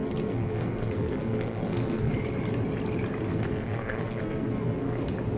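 Water pouring from a glass measuring cup through a plastic funnel into a squeeze bottle, a steady trickle filling the bottle.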